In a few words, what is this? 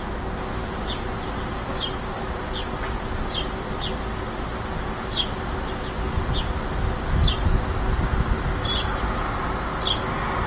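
bird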